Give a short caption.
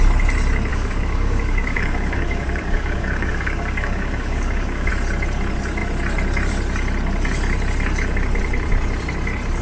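Vehicle engine running at low speed, a steady low rumble.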